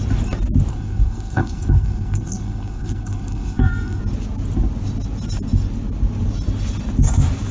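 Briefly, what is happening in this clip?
Hands kneading crumbly butter-and-flour cookie dough in a metal mixing bowl: irregular soft crumbling and squishing, with small clicks and clinks against the bowl.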